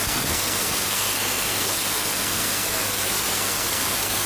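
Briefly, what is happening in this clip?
Steady hiss of background noise in the recording, with no distinct sounds.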